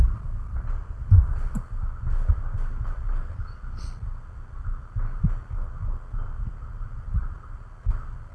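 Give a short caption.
Soft, irregular low thuds with a few faint clicks over a faint steady hiss.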